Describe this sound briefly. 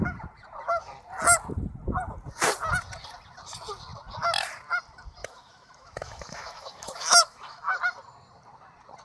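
A flock of geese honking on the water.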